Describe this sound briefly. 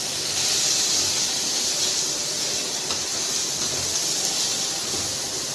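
Onions, capsicum, carrot and cabbage in oil, soy sauce and vinegar sizzling steadily in a metal karahi over a medium flame as they are stirred with a spatula, with two faint taps of the spatula on the pan.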